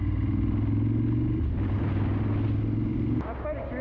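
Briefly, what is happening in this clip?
Ducati 916's V-twin engine heard from the saddle, running strongly with a slight rise in pitch as it pulls.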